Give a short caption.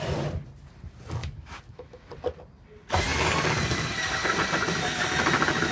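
Cordless drill with a large step drill (unibit) opening up a hole through the aluminium sheet clamped in a wooden jig: a few handling knocks first.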